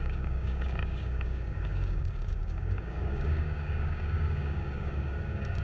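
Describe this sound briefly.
Engine of a vehicle following the cyclists, a steady low drone.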